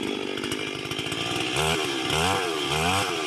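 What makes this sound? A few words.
chainsaw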